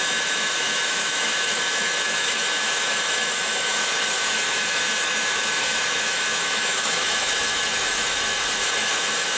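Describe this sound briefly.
Stand mixer's motor running steadily with a high whine, its wire whisk beating egg whites into meringue in a stainless steel bowl.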